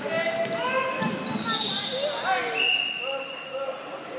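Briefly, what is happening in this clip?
A basketball bouncing on a hardwood gym floor as the players dribble and pass, with voices echoing through the large gym.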